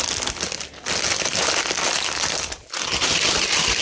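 Thin clear plastic packaging bag crinkling and rustling as hands pull it open to get a plush toy out, with two short breaks, about a second in and just before three seconds.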